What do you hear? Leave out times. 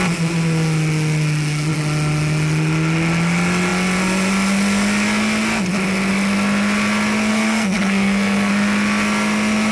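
Praga R1T racing prototype's engine heard from the cockpit at racing speed, its pitch climbing under acceleration and jumping in sudden steps at each gear change, up and down through the gears, over steady wind and road noise.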